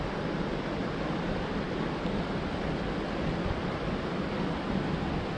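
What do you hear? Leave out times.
Small mountain-stream cascade rushing steadily over rocks.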